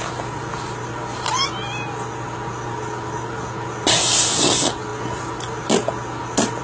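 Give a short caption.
Animal sounds.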